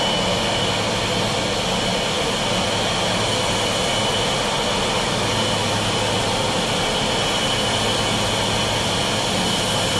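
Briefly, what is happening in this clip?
A Boeing 777-200ER's twin jet engines run at low taxi thrust as the airliner taxis in to its stand. The sound is a steady, loud rush with a high whine on top.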